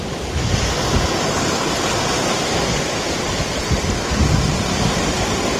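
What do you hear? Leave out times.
Waves breaking on a beach, a steady wash of surf, with wind buffeting the microphone now and then.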